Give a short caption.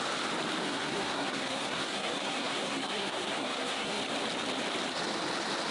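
Water rushing steadily through a pond's drain pipe and out along a shallow outflow channel as the pond is drained.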